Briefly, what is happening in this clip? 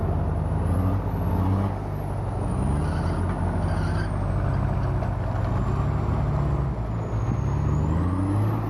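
Off-road vehicle's engine running steadily as it drives, a low drone under rumbling road noise, with a faint high whine drifting up and down in pitch.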